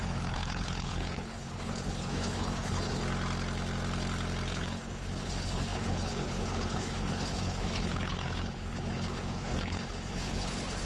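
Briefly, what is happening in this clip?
A 45 hp utility tractor's engine running steadily close to the microphone, with the tractor moving a round hay bale on its front loader.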